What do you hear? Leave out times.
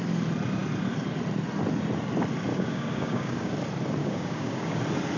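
Motorcycle riding along a road in traffic: steady low engine hum mixed with wind and road noise.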